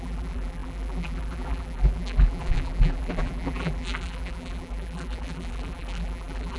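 Steady low hum, with a brief cluster of four or five low thumps a little over one and a half seconds in and scattered faint clicks through the middle.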